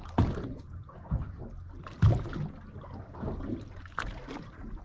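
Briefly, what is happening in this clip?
Water lapping and gurgling against a boat's hull in irregular slaps and splashes, with a steady low hum underneath.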